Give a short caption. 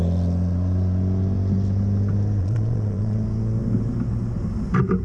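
BMW GS motorcycle engine running while riding, with wind rush on the microphone.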